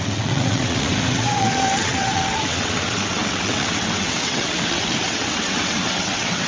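Passenger train passing at speed: a steady rumble and rushing rail noise of coaches going by.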